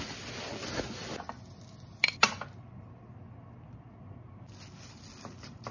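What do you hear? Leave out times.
A plastic bag of sliced pork, cheese and starch crinkling as seasoning is shaken in and the bag is worked to mix it. A few knocks follow.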